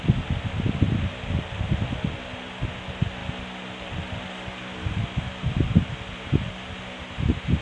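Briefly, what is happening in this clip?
Cabin noise inside a passenger e-jeep.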